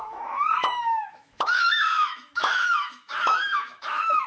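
A small dog whining and crying in a series of about five high, wavering calls, each under a second long.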